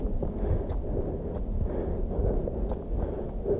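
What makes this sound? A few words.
footsteps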